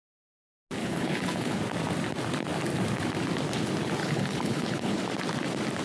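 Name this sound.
rain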